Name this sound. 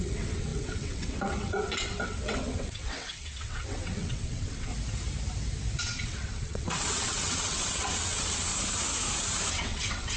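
spray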